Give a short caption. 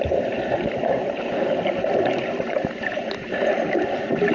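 Underwater sound recorded by a YI 4K action camera in its waterproof housing: a steady gurgling wash of moving water with many small clicks and knocks scattered through it.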